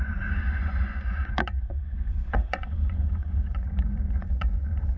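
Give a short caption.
Steady low rumble of wind and tyre noise on a camera mounted on a moving bicycle, with frequent clicks and rattles from the bike and mount over bumps.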